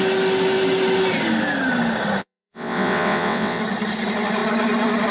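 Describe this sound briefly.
Milling machine cutting a hole in a brass boiler flange for a heater element, a steady machining whine with the grind of chips coming off the cutter.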